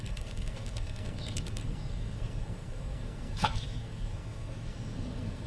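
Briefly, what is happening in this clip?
Outdoor ambience: a steady low rumble with small birds chirping now and then.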